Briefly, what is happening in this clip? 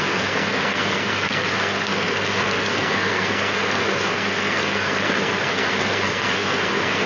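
Heavy rain falling steadily, with scattered single drops ticking sharply above the hiss.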